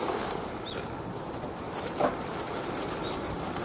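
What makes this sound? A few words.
ambience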